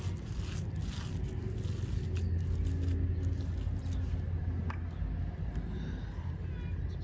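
A large road vehicle's engine running close by, a steady low rumble that swells to its loudest in the middle, with a few soft scrapes of wet cow dung being scooped up by hand.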